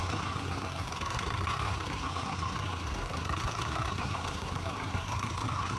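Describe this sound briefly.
Fordson Major tractor engine running steadily at low revs while the tractor is inched onto the balance point of a plank see-saw.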